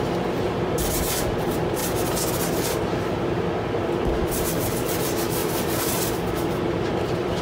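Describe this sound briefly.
Short, scratchy rubbing strokes on a painting canvas as paint is worked onto it, coming in irregular bursts, some single and some in quick clusters.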